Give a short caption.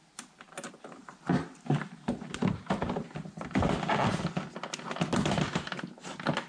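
Aero winglet being handled and pressed against a C7 Corvette's front bumper fascia while it is fitted.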